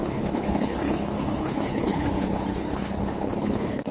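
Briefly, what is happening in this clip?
Go-kart engine running at racing pace, its note rising and falling as the kart accelerates out of corners and lifts into them. It is heard close up from a camera mounted on the kart, with a lot of vibration.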